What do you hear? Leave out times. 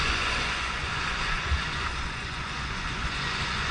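Skis running and carving over groomed corduroy snow at speed, a steady scraping hiss that swells and fades, with wind rushing over the microphone.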